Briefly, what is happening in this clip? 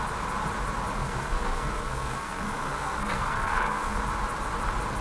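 Steady road noise of a car cruising at highway speed, heard from inside the cabin: engine and tyre rumble.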